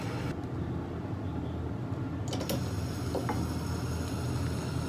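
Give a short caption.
Egg setting in a rectangular tamagoyaki pan over a lit gas burner, a steady low hiss.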